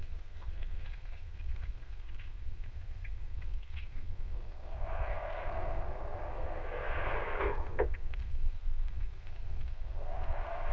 Laan van Meerdervoort, Den Haag - hydrophone rec from the bridge
Mic/Recorder: Aquarian H2A / Fostex FR-2LE
The Hague, The Netherlands, April 2009